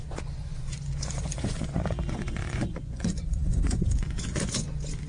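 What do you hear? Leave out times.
Car keys jangling.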